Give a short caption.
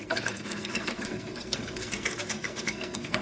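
Wire whisk beating an egg-yolk custard in a stainless steel pan over a double boiler: rapid, continuous whisking with the wires scraping and clicking against the metal. The yolks are being cooked and thickened.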